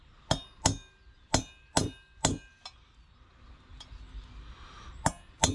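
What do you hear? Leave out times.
Hammer tapping an old wheel bearing used as a driver, pressing a new sealed bearing into a motorcycle's rear wheel hub; each blow is a sharp metallic clink with a short ring.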